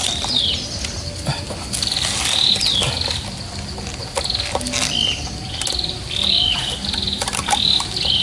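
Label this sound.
animal calls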